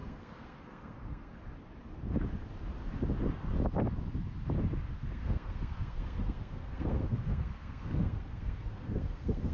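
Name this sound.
wind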